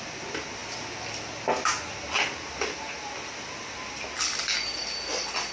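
Mukbang eating sounds: crispy pata (deep-fried pork leg) being pulled apart by hand and chewed, a run of sharp clicks and crackles with the two loudest close together about one and a half seconds in.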